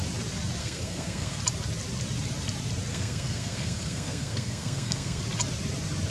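Steady low outdoor rumble, like distant traffic, with a few faint, short high chirps scattered through it.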